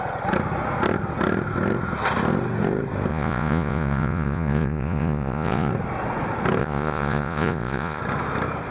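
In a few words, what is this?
motorcycle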